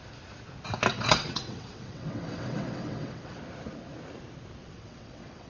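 A quick run of about five light metallic clicks about half a second in, as small metal RC diff parts are handled in a microfibre towel, followed by faint rubbing of the cloth; otherwise near silence.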